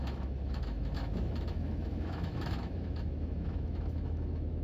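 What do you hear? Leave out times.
Inside a moving bus.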